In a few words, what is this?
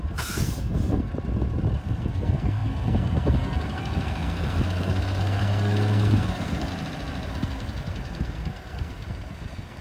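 haul truck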